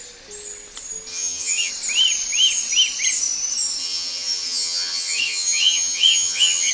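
Forest birds calling: runs of short, arched chirps repeated several times a second, over a denser layer of higher-pitched chirps and trills.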